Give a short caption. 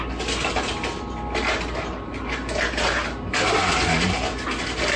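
Off-camera kitchen handling noise while a glass of ice water is fetched.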